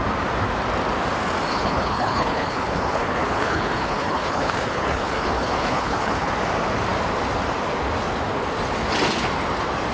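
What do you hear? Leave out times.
Road traffic on a multi-lane highway: a steady rush of tyres and engines.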